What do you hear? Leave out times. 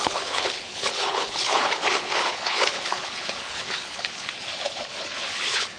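Rubber-gloved hand scrubbing a porcelain urinal bowl: irregular rubbing and wiping with scattered sharp clicks.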